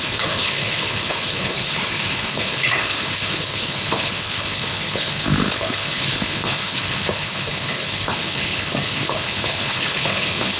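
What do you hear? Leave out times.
Diced meat and carrots sizzling in a nonstick pan, stirred with a wooden spatula that knocks and scrapes against the pan now and then, with a few sharper knocks.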